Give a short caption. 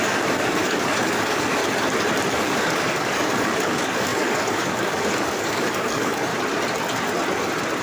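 Torrential rain pouring down and drumming on corrugated metal roofing, a steady dense hiss with no let-up.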